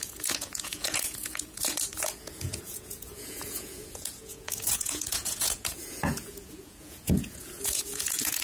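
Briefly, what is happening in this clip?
Foil wrapper of a hockey card pack being torn open and crinkled, in short crackling bursts that come and go.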